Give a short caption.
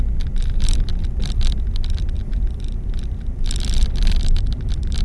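Car cabin road noise while driving on a snowy road: a steady low rumble of engine and tyres.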